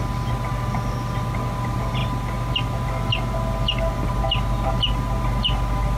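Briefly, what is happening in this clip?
Bird of prey calling at the nest.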